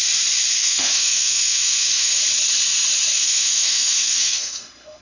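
Bathroom sink tap running in a steady hiss, shut off suddenly about four and a half seconds in.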